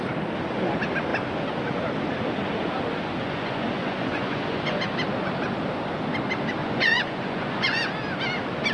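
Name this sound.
seagull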